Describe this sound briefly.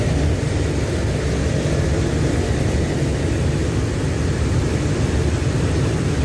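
Steady low rumble and hiss of a diesel-hauled express passenger train at the station platform, its engines running.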